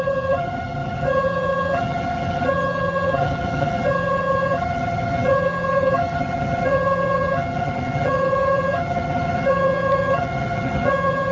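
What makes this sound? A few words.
level crossing alarm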